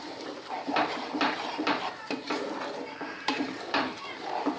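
Wooden spatula scraping and knocking against a kadai while stirring thick semolina dough cooked in milk, in quick repeated strokes about two a second.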